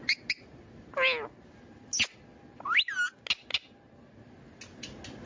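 Indian ringneck parakeet calling: two short chirps at the start, a falling call about a second in, and a call that rises and then drops at about three seconds. Sharp clicks come in between and near the end.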